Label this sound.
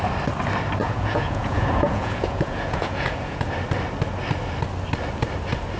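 tamper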